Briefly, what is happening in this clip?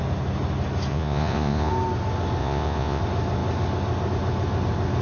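Diesel engine of a 401Da shunting locomotive running steadily under load, heard from inside its cab as it pulls the train along, with a faint steady whine over the low drone.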